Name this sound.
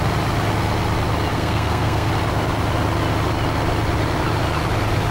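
boat engine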